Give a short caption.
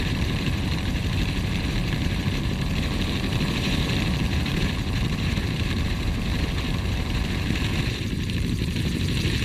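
Gyrocopter in flight: its engine and pusher propeller running steadily, loud, with rushing air, heard from a camera mounted on the aircraft.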